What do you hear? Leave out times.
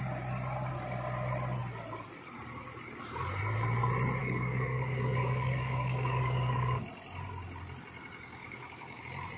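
Diesel engines of a Mahindra tractor and a JCB 3DX backhoe loader working under load as the tractor drags a loaded trolley through deep mud.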